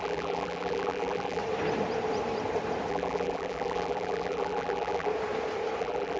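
Diesel locomotives running as they approach from a distance, an ALCO leading an EMD WDG4: a steady engine drone with a held low hum.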